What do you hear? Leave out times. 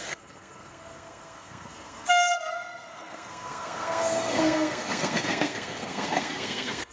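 Train horns from two passing trains. First, a CP Alfa Pendular (class 4000) electric tilting train sounds a short horn blast as it passes close, its pitch dropping slightly.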